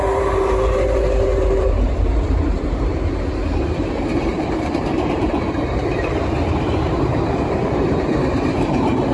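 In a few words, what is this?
steam train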